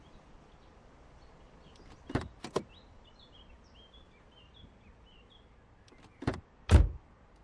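Car door sounds: two short clicks about two seconds in, then more knocks and a heavy, deep door thud about six and a half seconds in, the loudest sound. Birds chirp softly in the background.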